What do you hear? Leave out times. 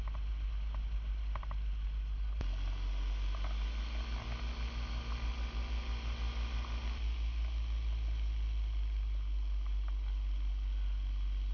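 Tandem paramotor trike's engine running steadily in flight, with heavy wind rumble on the microphone.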